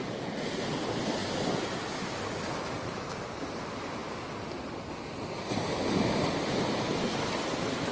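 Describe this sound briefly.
Small Gulf of Mexico waves breaking and washing up onto a sandy beach.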